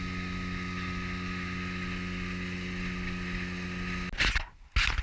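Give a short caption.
Evinrude outboard motor running steadily at cruising speed, driving the fishing boat across open water, with wind and water rush over the microphone.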